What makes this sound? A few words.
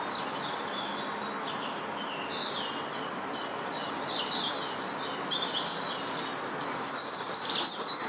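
birds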